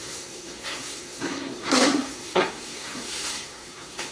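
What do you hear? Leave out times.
A few short scrapes and knocks.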